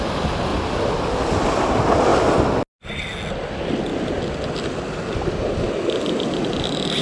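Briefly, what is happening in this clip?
Sea surf washing and breaking against a rocky shore, with wind buffeting the microphone.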